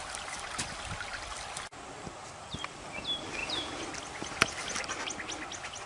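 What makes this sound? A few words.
creek water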